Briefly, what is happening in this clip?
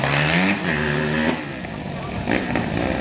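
A pack of dirt bikes racing on a dirt track, their engines revving up and easing off again and again as riders go through the turns. The sound swells as bikes pass close by and sinks as they move away around the track.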